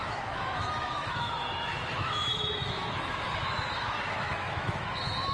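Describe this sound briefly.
Hubbub of a large, echoing sports hall during volleyball play: many overlapping voices.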